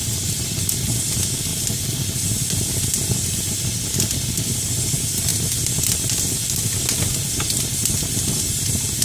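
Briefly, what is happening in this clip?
Damp firewood burning in a fireplace: a steady hiss as the wet wood steams, with frequent small crackles and a few louder pops.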